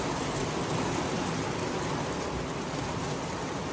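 Steady heavy rain pouring down, a dense even hiss of drops on the ground, easing slightly near the end.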